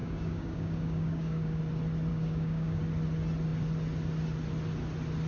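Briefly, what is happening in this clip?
Steady low hum of a vehicle running, heard from inside its cabin, under an even hiss of heavy rain on the windshield and roof.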